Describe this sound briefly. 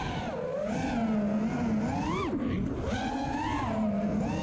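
Four brushless motors (Brotherhobby R4 2450kv) spinning 5-inch three-blade props on a 5-inch FPV freestyle quadcopter, whining loudly with the pitch swooping up and down constantly as the throttle is punched and chopped. Picked up by the onboard GoPro, with wind noise under the motor whine.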